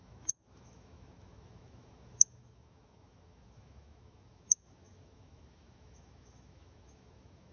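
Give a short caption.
A male northern cardinal cracking seeds in its beak at close range.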